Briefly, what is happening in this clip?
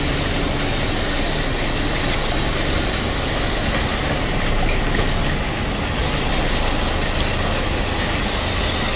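Small three-tier rock waterfall splashing and trickling steadily into a koi pond.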